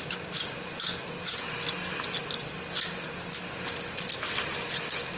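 Light, irregular clicks and small scrapes from a rubber O-ring being worked onto a plastic transmission wiring harness connector by hand, a dozen or so sharp ticks over a faint steady hum.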